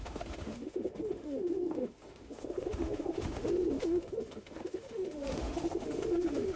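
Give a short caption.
A flock of domestic pigeons cooing without pause, many birds' calls overlapping.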